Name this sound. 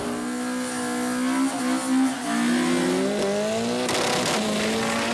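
race car engine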